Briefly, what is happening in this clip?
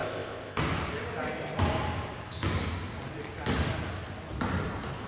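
A basketball being dribbled and bounced on a hardwood court in a large, nearly empty hall, the bounces echoing.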